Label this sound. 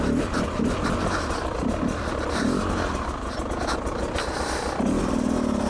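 motorcycle engine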